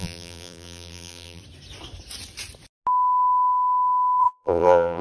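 A steady, loud 1 kHz test-tone beep from a TV colour-bar test card lasts about a second and a half and cuts in and out abruptly. Before it there is only faint outdoor ambience with a few clicks. Right after it comes loud dog barking.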